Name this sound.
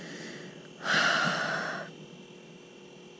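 breathing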